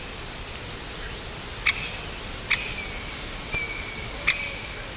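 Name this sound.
woodpecker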